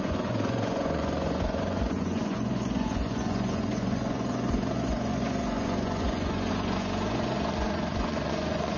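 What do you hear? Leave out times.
Engine of a narrow wooden longtail boat running steadily under way, a constant unbroken drone.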